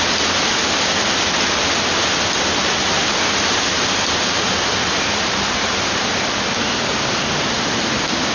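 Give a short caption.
Bonsai pruning shears snipping off leaves and twigs.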